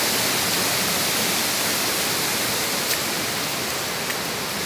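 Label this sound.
waterfall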